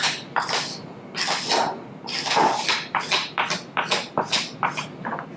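Steel card scraper drawn across an oak board in a dozen or so short scraping strokes, coming quicker through the middle.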